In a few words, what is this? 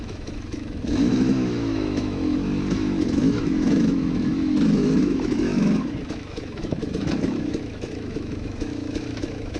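dirt bike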